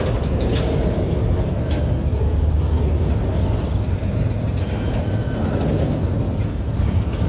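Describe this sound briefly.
Autorack freight cars rolling slowly past close by: a steady low rumble of steel wheels on rail that swells and eases as each car goes by, with occasional knocks and clanks.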